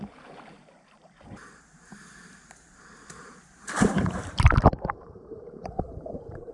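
Water sloshing and gurgling at a camera held at the surface of a swimming hole. About four seconds in comes a loud splash as a swimmer dives in headfirst, followed by muffled underwater bubbling and gurgling.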